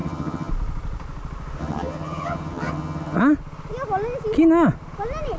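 Motorcycle engine idling with a steady low rumble, while a child's voice speaks a few short, high phrases over it about one and a half to four and a half seconds in.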